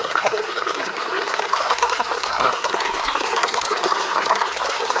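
Shallow spring water trickling and splashing over rocks and into a clear plastic water bag held in the flow as it fills.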